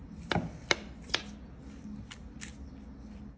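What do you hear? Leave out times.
A knife cutting through rolls of raw filo pastry in a glass baking dish: clusters of sharp, crisp crackling ticks, with quieter rustling of the pastry between them.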